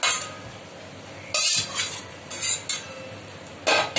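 Steel spoon scraping and clinking against a steel kadai and bowl as fried tempering (mustard seeds, dal, green chillies) is scooped out, a series of short sharp scrapes with the loudest cluster near the end, over a faint hiss of hot oil.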